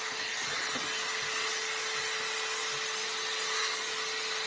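Round-barrel hot-air brush dryer running steadily, blowing air with a constant whoosh and a steady motor hum.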